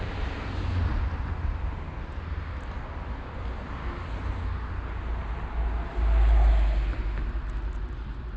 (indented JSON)
{
  "title": "cologne, rothgerberbach, verkehr an ampelkreuzung",
  "date": "2008-09-07 11:01:00",
  "description": "verkehr mittags im intervall der ampelanlage an grosser strassenkreuzung\nsoundmap nrw - social ambiences - sound in public spaces - in & outdoor nearfield recordings",
  "latitude": "50.93",
  "longitude": "6.95",
  "altitude": "53",
  "timezone": "Europe/Berlin"
}